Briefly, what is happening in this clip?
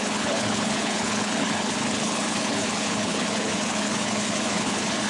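Vibratory finishing bowl running, its load of triangular ceramic tumbling media churning round the bowl with a steady, loud rattling hiss over a constant machine hum.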